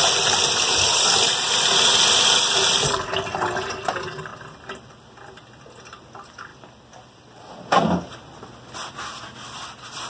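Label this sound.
water faucet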